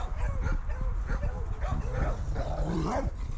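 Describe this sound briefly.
Dogs barking and yelping in rapid, overlapping calls.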